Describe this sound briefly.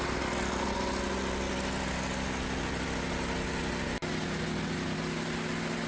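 A motor engine running steadily under a loud, dense hiss.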